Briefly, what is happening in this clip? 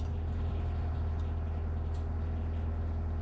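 Mini excavator's diesel engine running steadily with a deep hum.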